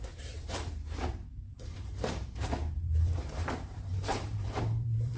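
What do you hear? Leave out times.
Sharp swishes and snaps of a taekwondo uniform, with bare feet stepping and stamping on foam mats, as a form's blocks, punches and kicks are performed.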